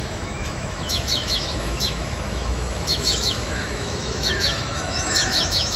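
Small birds chirping outdoors in short groups of quick, falling chirps, repeated every second or so, over a steady low rumble of background noise. The sound cuts off abruptly just before the end.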